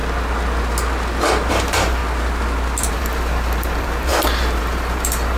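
Computer mouse clicking, about eight short scattered clicks, over a steady low hum.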